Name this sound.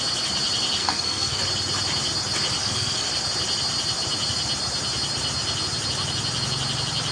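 insects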